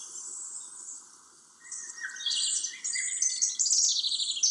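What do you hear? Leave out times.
Several songbirds singing at once, rapid chirping trills overlapping each other.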